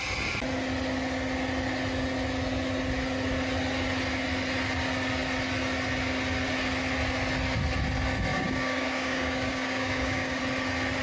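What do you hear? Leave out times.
Woodworking machinery running steadily.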